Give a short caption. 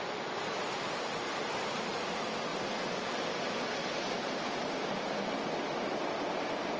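Electric multiple-unit commuter train rolling along a station platform: a steady rushing noise of wheels on rails and running gear that grows gradually louder as the cars pass close by.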